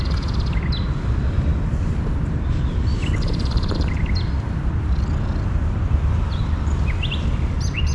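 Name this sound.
bird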